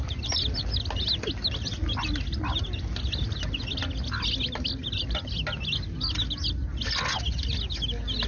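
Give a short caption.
A brood of chicks peeping constantly in quick, high-pitched cheeps, with a few sharp knocks in between.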